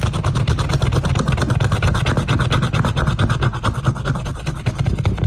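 A metal-tipped scratcher scraping the glitter coating off a scratch-off sticker on a paper page, in a fast, even run of short scratching strokes.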